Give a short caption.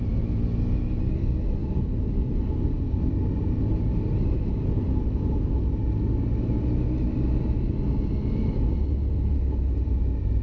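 Adventure motorcycle engine running under way off-road, its revs rising and falling with throttle and gear changes.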